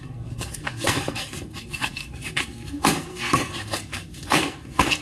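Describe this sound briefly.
Badminton rackets hitting a shuttlecock back and forth in a doubles rally: a string of sharp, irregular strikes.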